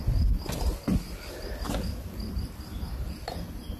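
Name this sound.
footsteps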